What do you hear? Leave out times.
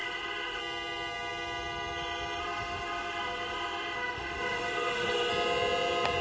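Many vehicle horns held down together in one long, steady chord of several pitches, sounded across the city as a three-minute mourning signal.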